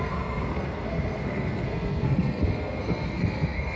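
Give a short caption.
ODEG Stadler FLIRT 3 XL electric multiple unit (class 427) running past on the track: a steady rumble of wheels on rail, with a thin high whine that slowly falls in pitch.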